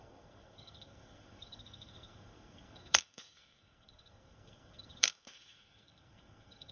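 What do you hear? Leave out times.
Ruger 10/22 firing Remington .22 subsonic rounds through a Huntertown Arms Kestrel 5.56 suppressor.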